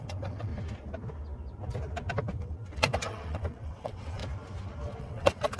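Flat screwdriver prying at the plastic armrest of a Toyota Corolla door panel: scattered light clicks and scrapes of plastic, over a low steady rumble, with a bird calling in the background.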